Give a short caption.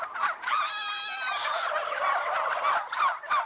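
A large flock of domestic turkeys gobbling together, a dense, continuous din of many birds at once.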